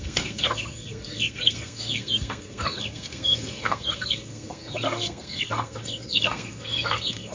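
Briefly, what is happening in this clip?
Chickens peeping and clucking.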